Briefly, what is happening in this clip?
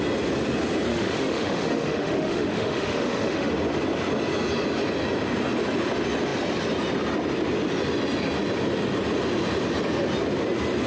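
Freight train cars rolling slowly past close by: a steady rumble and clatter of steel wheels on the rails, with clickety-clack over the rail joints.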